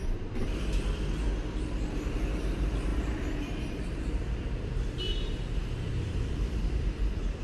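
Steady low rumble of road traffic, with a brief high squeak about five seconds in.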